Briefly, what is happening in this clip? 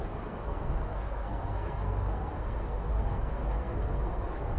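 Wind buffeting the microphone of a bicycle camera on the move: a steady low rumble that rises and falls in gusts.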